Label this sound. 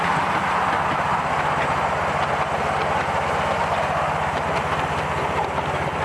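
miniature train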